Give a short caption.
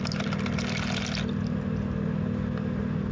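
Prototype 'Cicada' fishing lure running in a bucket of water: its 8×16 mm coreless DC motor hums steadily while the spinning wing blades churn and slap the surface.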